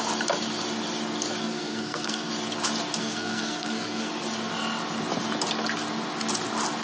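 Water splashing and dripping as a dog is washed by hand from a tub of water, with scattered small splashes and wet squishing of the soaked coat over a steady low hum.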